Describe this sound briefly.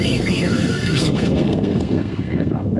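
Wind buffeting the microphone on an open boat.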